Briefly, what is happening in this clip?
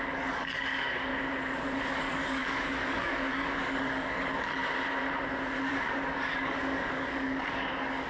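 Ice hockey play: skate blades scraping and carving on the ice as a steady rushing noise.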